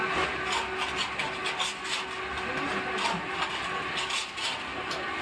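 Electric pan mixer running, its rotating blades churning a lime mortar mix, with a low rumble, a steady hum and frequent irregular gritty scrapes and clacks.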